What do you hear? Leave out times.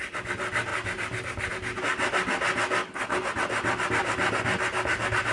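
Thin cedar strips rubbed back and forth by hand on a sheet of medium-grit sandpaper, a quick, even scraping.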